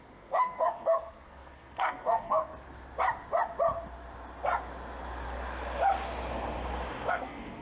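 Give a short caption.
A dog barking repeatedly at a passer-by from behind a gate, in runs of two to five barks with short pauses, over a low background rumble.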